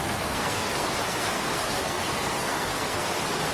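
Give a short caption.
Steady rain falling, an even hiss of many drops without a break.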